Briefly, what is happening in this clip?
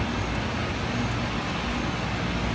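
Steady machinery hum with a rushing background noise, as from the lab equipment running around the sputter coater, with a few faint light clicks as the cathode's retainer screws are worked loose.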